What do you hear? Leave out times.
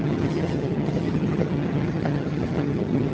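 Freight train of covered hopper cars rolling past close by: steady rail rumble with steel wheels clicking over rail joints and track work.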